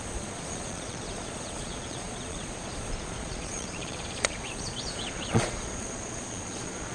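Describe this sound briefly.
Outdoor ambience: a steady high-pitched insect drone, a few faint bird chirps, and several sharp clicks.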